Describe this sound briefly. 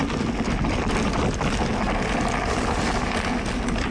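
Wind on the microphone and the rattle and knocks of an electric mountain bike being ridden over a rough trail, a steady rush with frequent small jolts.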